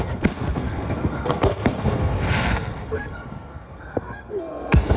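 Aerial fireworks shells bursting with sharp booms: two close together near the start, two more near the middle, and one near the end, with a brief hiss between them. Short repeated calls sound in the background throughout.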